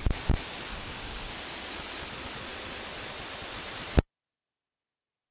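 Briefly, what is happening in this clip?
ZX Spectrum tape-loading signal played by the EightyOne emulator: a quick run of short pulses.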